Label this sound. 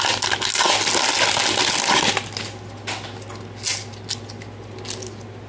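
card pack wrapper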